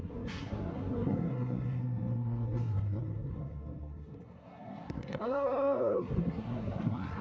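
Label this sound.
vehicle engine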